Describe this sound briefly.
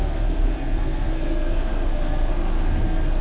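Mercedes-Benz Citaro G C2 articulated bus running with a steady low rumble.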